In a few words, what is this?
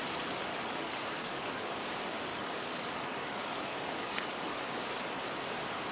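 cricket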